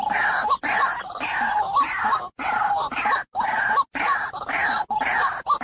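White-breasted waterhen (ruak-ruak) calling, a harsh croaking 'kru-ak' repeated about twice a second, from a bird-trap lure recording.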